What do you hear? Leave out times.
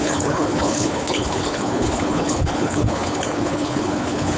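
Fingers squishing curry-soaked rice on a plate, along with chewing and small wet mouth clicks.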